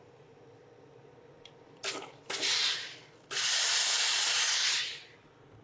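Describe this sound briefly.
Hose-fed steam iron puffing steam as it presses canvas.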